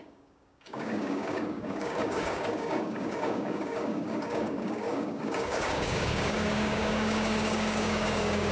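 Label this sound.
tractor engine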